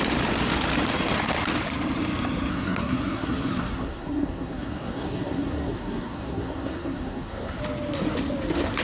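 A flock of domestic pigeons cooing, a low overlapping murmur of many birds with repeated short coos.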